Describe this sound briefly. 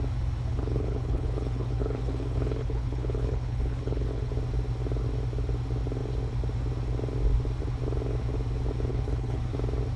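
Domestic cat purring steadily and rhythmically while being stroked on the head, over a steady low hum.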